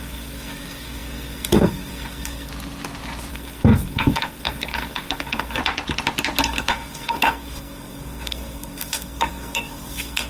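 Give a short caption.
A spoon stirring a mayonnaise sauce in a small glass bowl, clicking and scraping against the glass in quick irregular strokes.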